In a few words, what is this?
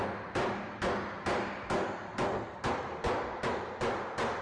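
hammer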